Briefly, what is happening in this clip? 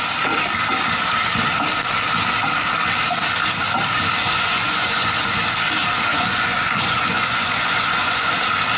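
Chicken wings and drumsticks sizzling steadily as they fry in a nonstick pot, with a few taps and scrapes of a spatula turning them.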